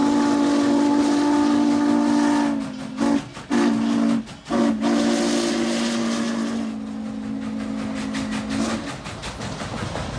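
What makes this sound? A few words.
steam train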